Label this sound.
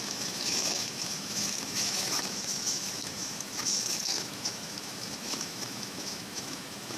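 hedgehog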